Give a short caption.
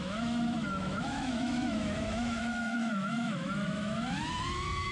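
FPV quadcopter's brushless motors and propellers whining, the pitch rising and falling with the throttle.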